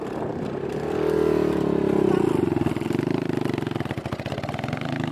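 Small off-road vehicle engine running; it revs up about a second in and settles back a couple of seconds later.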